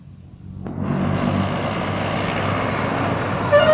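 A bus's engine and tyres rising suddenly about a second in and running loud and steady as it passes close by. A short horn toot sounds near the end.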